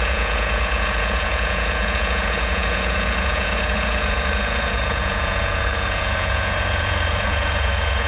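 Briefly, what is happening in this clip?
URAL Classic sidecar motorcycle's air-cooled flat-twin engine running steadily while riding along a street, heard from the bike.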